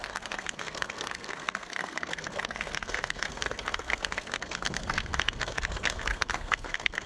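Crowd applauding, many hands clapping at once, the clapping growing denser from about two and a half seconds in.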